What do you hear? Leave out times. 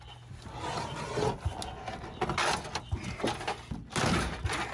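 Thin sheet-aluminum siding being bent and pried off an old truck camper's wooden frame: crinkling and scraping metal.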